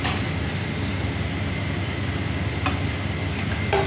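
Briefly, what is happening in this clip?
Sliced onions and spice powders frying in a non-stick pan with a steady sizzle while a wooden spatula stirs and scrapes them, knocking lightly against the pan a few times.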